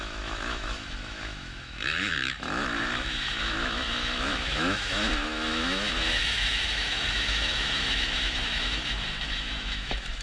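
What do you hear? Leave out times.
Motocross dirt bike engine ridden hard on the track, the revs rising and falling again and again as the rider accelerates, shifts and backs off, with a steady rushing noise over it.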